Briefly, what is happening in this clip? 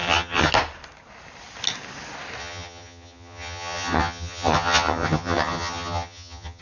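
Cardboard shipping box being torn open by hand.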